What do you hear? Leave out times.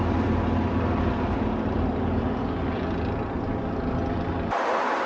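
A vehicle's steady low hum and rumble.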